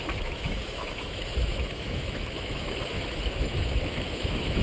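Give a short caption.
Water rushing and splashing along the hull of a heeled sailboat under way, with wind buffeting the microphone.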